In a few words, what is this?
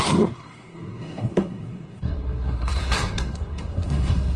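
rooster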